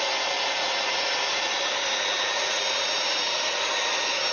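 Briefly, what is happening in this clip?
Electric rotary polisher running steadily, its pad working over a floor tile to polish out scratches. An even motor whine with several steady tones over a rubbing hiss, unchanging throughout.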